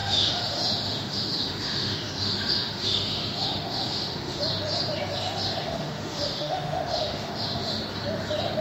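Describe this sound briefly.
Graphite pencil shading on paper.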